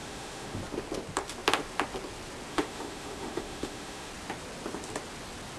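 Irregular light taps and clicks of a kitten scrambling over a wooden chair with its wand toy, most bunched about a half to one and a half seconds in, over a steady hiss.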